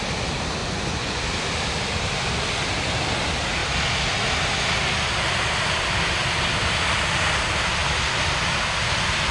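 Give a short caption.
A waterfall on a mountain river rushing steadily, a constant even noise of falling water.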